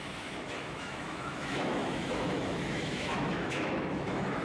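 Stamping press line with robotic transfer tooling running: a steady loud mechanical clatter and rumble, with a few sharper knocks as sheet-metal panels are moved.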